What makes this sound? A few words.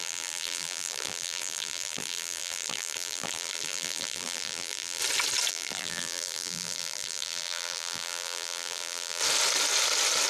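cat, frying fish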